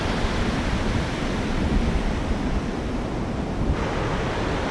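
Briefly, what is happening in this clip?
Waves breaking and washing up a flat sandy beach, a steady rushing noise, with wind buffeting the microphone.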